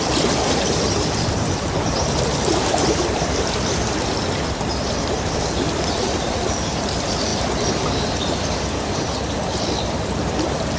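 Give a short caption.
Steady rushing and trickling of river water, an even wash with no distinct splashes.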